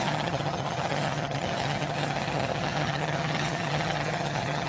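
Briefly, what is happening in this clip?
Supercharged alcohol engine of a Top Alcohol Dragster idling steadily as the car rolls slowly, with no revving.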